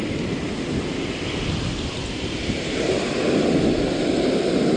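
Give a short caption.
Wind buffeting the microphone over the wash of surf breaking on the beach, a steady rumbling roar.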